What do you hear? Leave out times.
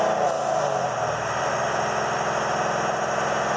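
2002 Corvette Z06's LS6 V8 running on a chassis dynamometer during tuning, with the engine and rollers climbing slowly in pitch through a long pull.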